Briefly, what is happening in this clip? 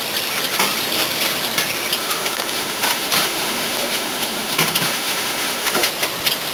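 Kitchen utensil sounds during food preparation.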